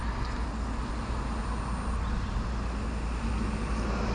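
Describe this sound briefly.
Steady outdoor background rumble and hiss with no distinct event, heaviest in the low end.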